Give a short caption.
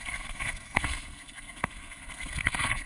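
Mountain bike riding fast down a gravel and dirt trail: steady tyre rumble over the ground, with frequent knocks and rattles as the bike hits bumps.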